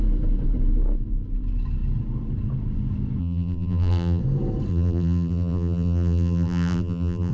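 Demolition derby car's engine running with a heavy, steady rumble, heard from inside the cab. Two brief sharp bangs cut through it, about three and a half and six and a half seconds in.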